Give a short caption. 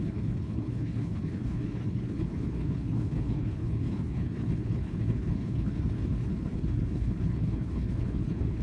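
Steady low rumble inside an airliner's cabin during descent: jet engine and airflow noise heard from a window seat over the wing.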